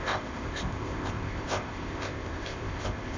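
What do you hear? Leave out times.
A hand-held carving blade cutting into the wooden heel of a guitar neck during rough shaping: irregular scraping and paring strokes, with several sharp snaps as chips break off.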